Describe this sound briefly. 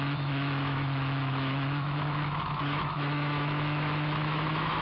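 Loud, steady rush of wind and road noise at circuit speed on an onboard microphone.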